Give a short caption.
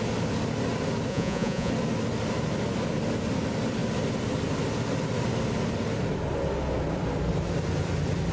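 DA-class locomotive's EMD 567 diesel engine running steadily under way, heard from the cab, with wheel and rail noise.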